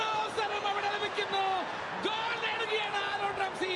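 Male football commentator shouting excitedly in Malayalam, in long high-pitched calls, over steady stadium crowd noise.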